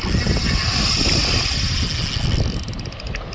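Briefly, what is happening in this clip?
Fishing reel clicking in quick, even ticks as a hooked northern pike is played toward the landing net, over a low rumble of wind and handling noise.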